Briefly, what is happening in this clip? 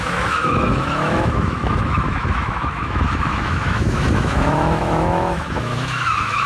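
Subaru WRX drift car sliding: the engine revs up and down again and again while the tyres squeal in long screeches.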